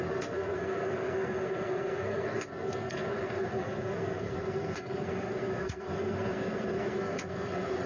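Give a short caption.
Hand hammer striking a chisel held in tongs to cut into a red-hot steel bearing ring on a small steel anvil: sharp metal-on-metal strikes, spaced irregularly.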